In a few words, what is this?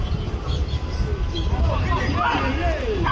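shouting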